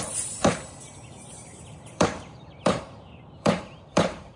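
A series of sharp, heavy strikes: six in three pairs, the two blows of each pair about half a second apart. A faint high hiss lies under the first second.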